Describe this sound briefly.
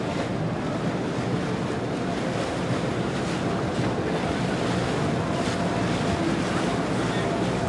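Steady wash of water and wind noise, with a boat's engine running low underneath, growing slightly louder.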